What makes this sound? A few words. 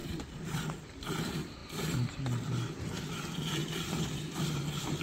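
hand milking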